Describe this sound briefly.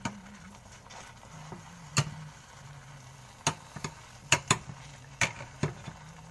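Metal potato masher knocking against a stainless steel saucepan as cooked sweet potato and oats are mashed.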